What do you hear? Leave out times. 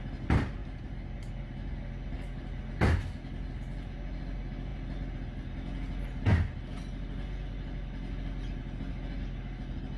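Heavy machine engine running steadily during a garage demolition.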